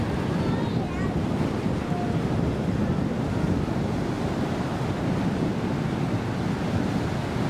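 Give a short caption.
Ocean surf breaking and washing in the shallows, a steady rushing sound that goes on without pause.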